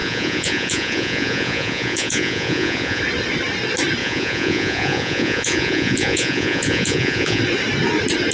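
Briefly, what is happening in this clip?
Computer mouse clicking: a scattered series of sharp clicks, several in quick pairs, over faint room noise.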